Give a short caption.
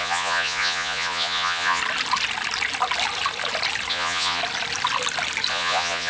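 Shallow stream water trickling and splashing over rocks, steady throughout.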